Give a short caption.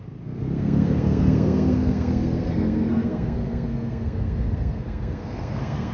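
City street traffic.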